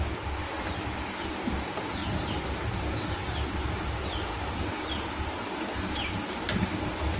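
Small birds chirping in the background: short, quickly falling chirps repeated every second or so over a steady hiss. A single sharp click comes about six and a half seconds in.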